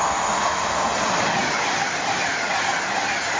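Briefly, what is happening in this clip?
A Pendolino electric express train passing through at speed.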